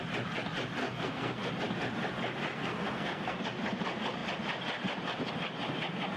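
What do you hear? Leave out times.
LNWR 0-6-2T Coal Tank steam locomotive working a train past at close range.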